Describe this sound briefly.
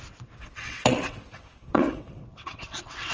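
Steel nail clippers and their metal tin case being handled on a tabletop: about seven light knocks and clicks as the clippers are lifted out of the case and set down, with faint rubbing and scraping between them.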